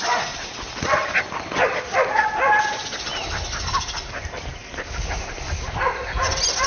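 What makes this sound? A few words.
dog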